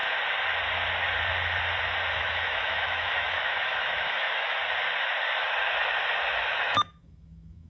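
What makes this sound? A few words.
radio scanner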